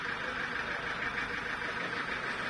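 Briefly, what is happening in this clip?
Band sawmill running steadily at idle, the machinery turning over without cutting.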